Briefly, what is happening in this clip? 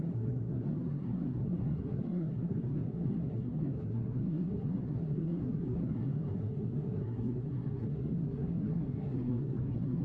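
Steady low rumble of engine and airflow noise in the cabin of an Airbus A330-343E with Rolls-Royce Trent 700 engines.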